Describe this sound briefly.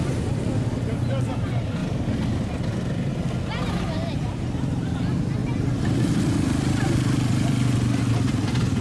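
Small vehicle engines running close by.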